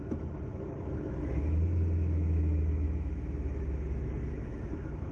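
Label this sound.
motorcycle engine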